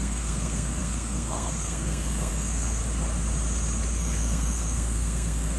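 Steady high-pitched drone of insects calling outdoors, with a low steady rumble underneath.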